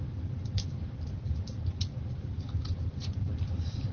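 Jacket fabric rustling in a string of short, scratchy swishes as the jacket is pulled off, over a steady low rumble.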